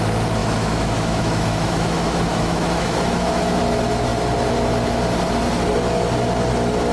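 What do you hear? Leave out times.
Cabin noise of a single-engine Cessna: a steady engine and propeller drone with rushing air through the final approach and landing.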